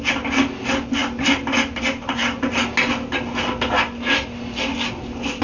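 A plastic nut being turned by hand onto the threaded plastic shank of a new Flowmaster toilet flush valve through the bottom of the tank: a quick run of short rubbing scrapes, about three a second.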